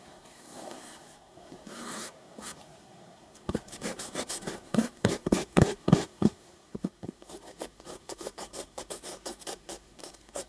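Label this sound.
pencil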